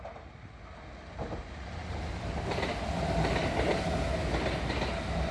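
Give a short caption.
Red-and-white Kintetsu electric train running through a station without stopping. It grows louder as it approaches.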